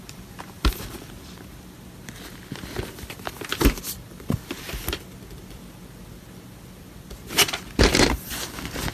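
A VHS tape case being handled and turned over in the hands: scattered rustles and clicks of plastic. The loudest cluster comes about eight seconds in.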